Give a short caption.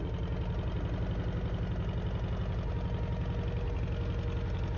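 John Deere crawler dozer's gasoline engine starting: a brief crank.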